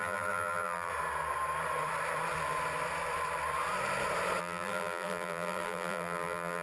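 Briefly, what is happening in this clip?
Electric motors and propellers of a multirotor drone whining steadily at close range.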